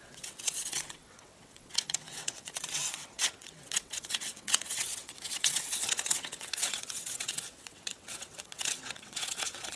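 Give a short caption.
Thin paper rustling and crinkling in irregular bursts as a sheet of translucent pattern paper is handled and cut with small snips.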